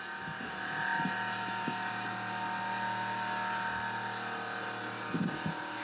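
Steady mechanical hum made of several steady tones, with a few soft knocks about five seconds in.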